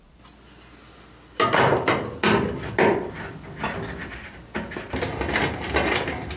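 Sheet-metal terminal-block access cover on the back of an electric clothes dryer being handled and fitted into place. Starting about one and a half seconds in come four sharp metallic clicks and knocks, then lighter rattling and rubbing.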